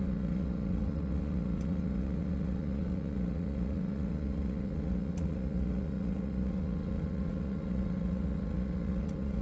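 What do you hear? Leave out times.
Bus engine running steadily at a slightly raised idle with a little throttle, driving its air compressor as the air system builds pressure. A few faint ticks sound here and there over the steady hum.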